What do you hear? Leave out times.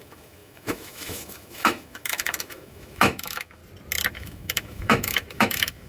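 Ratchet with a deep socket working a bracket bolt loose under a car: faint, irregular clicks of the ratchet and metal clinks of the socket, some in quick runs, with short quiet gaps between.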